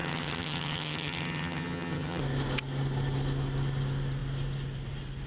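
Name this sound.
engine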